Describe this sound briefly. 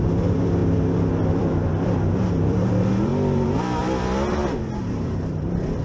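Super late model dirt car's V8 engine at racing speed, heard from inside the cockpit.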